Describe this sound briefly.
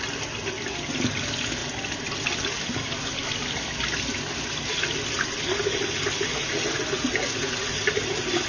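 Tap water running steadily onto the pleated filter of a Dreame V11 cordless vacuum held under the stream, splashing and draining into a sink as the filter is rinsed.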